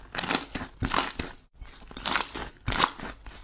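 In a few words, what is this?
slime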